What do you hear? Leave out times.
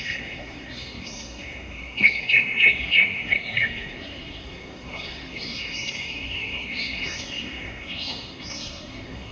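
Birds chirping and twittering in repeated bursts of quick, high notes over a faint steady background.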